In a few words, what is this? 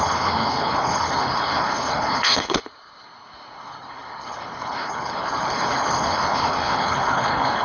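bow and arrow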